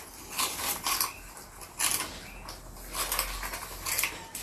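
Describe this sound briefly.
Several rabbits crunching and nibbling crisp round biscuits from a steel plate: an irregular run of short, dry crunches.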